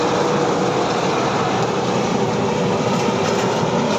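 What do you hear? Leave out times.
Tracked rice combine harvester running steadily while cutting and threshing paddy: a loud, unbroken machine drone with a constant hum.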